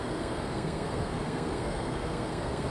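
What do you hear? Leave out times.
Steady rushing noise of car-plant ambience, with no distinct machine strokes.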